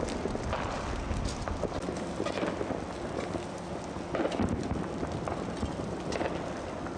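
Dry grass burning, a dense crackling and popping over a steady low rumble.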